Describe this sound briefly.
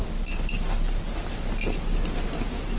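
Slim wooden Honiton lace bobbins clicking lightly against each other at irregular intervals as pairs are crossed and twisted on the lace pillow.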